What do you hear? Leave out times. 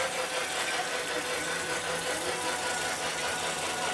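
Large toy train running on plastic track: a small electric motor's steady whine over a continuous clicking rattle of wheels on the track.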